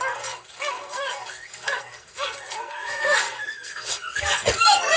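Four-day-old puppy crying in a run of short squeaks that rise and fall, about two or three a second.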